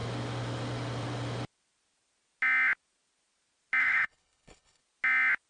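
Three short bursts of warbling data tones from an Emergency Alert System SAME End of Message code, about a second apart, which mark the end of the alert. Before them a steady hiss with a low hum cuts off suddenly just under one and a half seconds in.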